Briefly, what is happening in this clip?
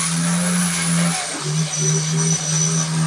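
Boat engine droning steadily on a river, with a faint high whine above it and a rushing haze of water and wind.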